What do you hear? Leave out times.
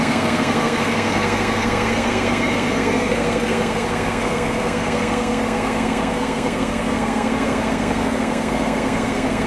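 Reciprocating piston air compressor, a V-twin unit belt-driven by an electric motor, running steadily with a constant mechanical hum.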